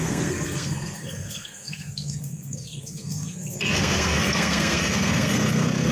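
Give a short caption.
Roadside traffic noise: a steady rush of passing vehicles.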